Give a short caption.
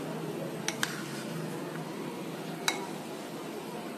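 Metal spoon stirring a moist sprouted mung bean salad in a bowl, with a handful of sharp clinks as the spoon hits the bowl.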